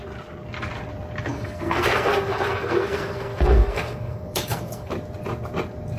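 A person drinking from a mug: sips and swallows for a couple of seconds, then a single low thump a little past halfway, followed by a few short wet mouth clicks.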